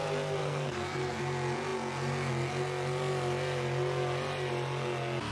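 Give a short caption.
Pulling trucks' engines running at full throttle as they drag a weight-transfer sled, several separate pulls cut one after another.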